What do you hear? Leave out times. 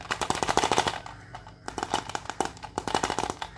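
Small plastic toy teapot rattling as it is handled.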